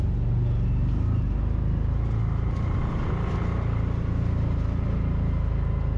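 Side-by-side utility vehicle's engine running steadily as it drives over rough ground, heard from inside its cab as a loud, even drone.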